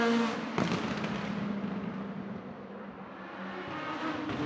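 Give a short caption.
Rebellion R-13 LMP1 prototype's Gibson GL-458 4.5-litre V8 at full throttle, accelerating through the gears as the car passes by. The engine pitch climbs and drops sharply at each upshift.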